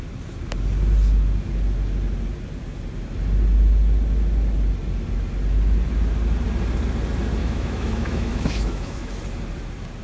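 Low rumble of a car heard from inside the cabin, swelling and fading several times, with a short sharp click about half a second in.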